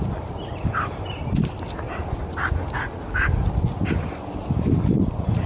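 Pit bull breathing hard from exertion in short, irregular huffs as it pulls on its leash, over low thuds.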